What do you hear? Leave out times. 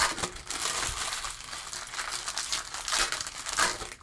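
Shiny trading-card pack wrappers crinkling and tearing as packs of Select Soccer cards are handled and opened by hand, with irregular sharp snaps among the crackle.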